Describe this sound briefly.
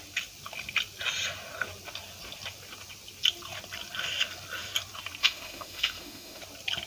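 Close-up chewing of a mouthful of rice eaten by hand, with many small, sharp mouth clicks and an occasional faint crunch.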